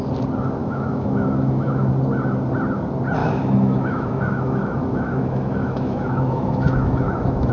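A bird calling over and over in a regular series of short calls, about two a second, starting about a second in, over a steady low hum.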